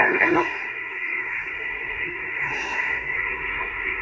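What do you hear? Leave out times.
Shortwave receive audio from an Icom IC-705's speaker on the 20 m band.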